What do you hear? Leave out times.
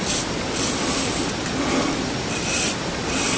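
Vintage straight razor cutting through lathered stubble on the cheek.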